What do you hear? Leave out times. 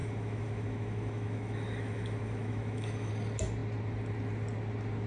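Steady low background hum in a small room.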